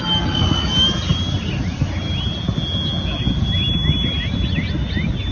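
Thin, steady whine of an RC foam Cessna's brushless electric motor and propeller in flight, dipping slightly in pitch about half a second in, over a steady low rumble.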